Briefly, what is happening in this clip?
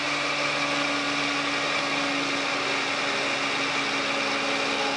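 1992 Mack RD600 dump truck's EM6-300 diesel engine running.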